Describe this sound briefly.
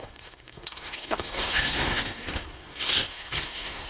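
Lumps of wood charcoal being shovelled out of a charcoal kiln, clattering and clinking against each other and the shovel with a glassy ring.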